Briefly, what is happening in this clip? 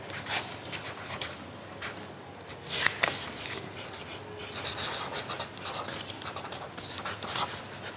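Felt-tip pens writing on card: quick, uneven scratching strokes across the paper, a few of them louder than the rest.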